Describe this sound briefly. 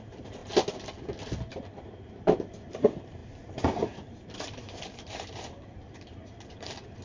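Plastic and foil trading-card pack wrappers crinkling and rustling in the hands.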